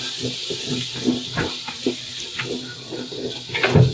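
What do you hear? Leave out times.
Sliced onions sizzling as they fry in an aluminium pot, stirred with a wooden spatula that knocks against the pot several times.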